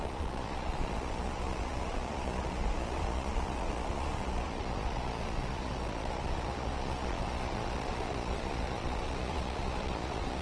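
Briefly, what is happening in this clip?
Steady, loud rush of a nearby waterfall: an unbroken wash of falling water with a heavy low rumble.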